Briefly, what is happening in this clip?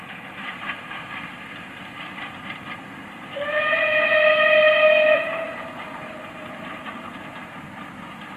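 Steam locomotive working a train of carriages, its exhaust beats and the clatter of wheels on rail fading as it draws away.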